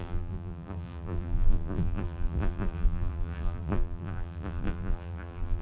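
Writing on a lecture board: a run of irregular short taps and scratchy strokes as an equation is written out.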